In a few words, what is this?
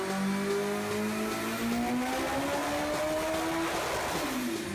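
car engine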